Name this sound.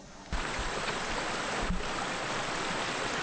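water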